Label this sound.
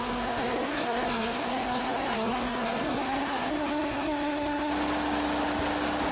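car engine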